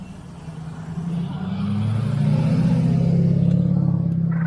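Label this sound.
motor vehicle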